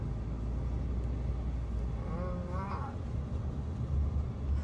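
Car running down the road, heard from inside the cabin: a steady low rumble of engine and road noise that grows heavier near the end, with a brief voice about halfway through.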